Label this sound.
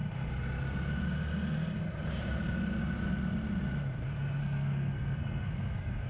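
motorcycle engine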